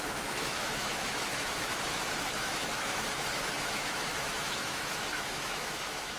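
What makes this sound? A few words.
rain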